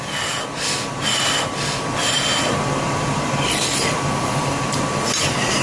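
A person eating ramen: several short, noisy slurps of the noodles with chewing between them.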